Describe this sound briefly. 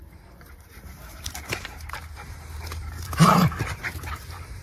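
Two Jack Russell terriers play-wrestling, letting out four short, loud vocal outbursts.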